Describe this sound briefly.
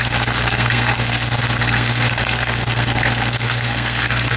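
Yard-long beans sizzling in hot oil in a wok: a steady dense crackle.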